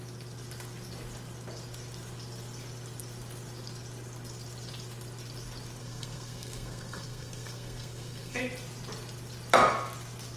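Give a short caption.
Salmon fillets sizzling steadily in a pan on a gas range, over a low steady hum.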